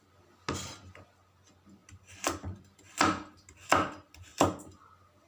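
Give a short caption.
Kitchen knife chopping carrot on a wooden cutting board.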